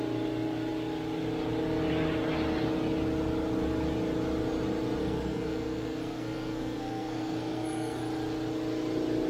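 Car-wash pressure washer's motor running with a steady hum.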